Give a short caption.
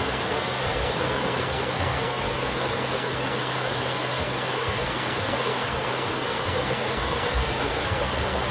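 Steady rush and splash of water falling at an overshot water wheel and down the small cascade in its mill race.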